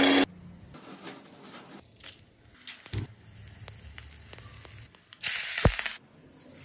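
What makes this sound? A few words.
mixer grinder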